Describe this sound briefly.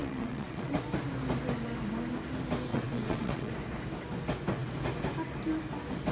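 JR West 225 series and 223 series electric train arriving at a platform and braking: wheels clicking over rail joints.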